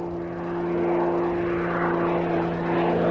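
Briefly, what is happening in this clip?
Extra 300L aerobatic plane's six-cylinder Lycoming piston engine and propeller droning overhead.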